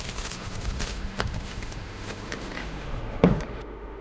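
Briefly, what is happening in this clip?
Plastic shrink-wrap and packaging crinkling and crackling with many sharp ticks as a boxed iron is unwrapped and pulled out of its carton, with a low hum rising in and fading out underneath.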